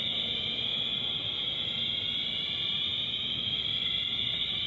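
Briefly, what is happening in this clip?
Building fire alarm system sounding: a high tone sweeping upward, repeated over and over without pause.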